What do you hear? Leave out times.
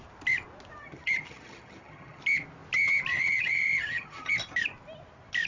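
A small whistle blown in a string of short toots.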